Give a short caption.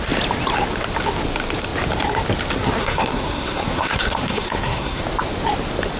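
Leopards chewing and gnawing on the remains of an old kill.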